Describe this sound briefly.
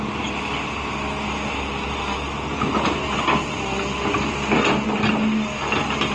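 Caterpillar 320L hydraulic excavator's diesel engine running steadily as the machine digs sand, with scattered knocks and scrapes from the bucket and arm.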